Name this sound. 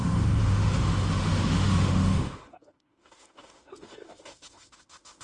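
engine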